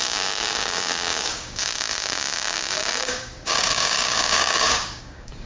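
Arc welding on steel: the steady crackling hiss of the welding arc, in three runs broken by short pauses. The last run fades out about a second before the end.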